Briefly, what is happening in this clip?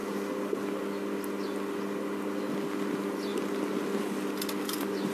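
A steady low hum throughout.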